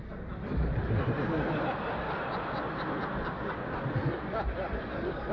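Audience laughter from a room of listeners, swelling about a second in and carrying on steadily.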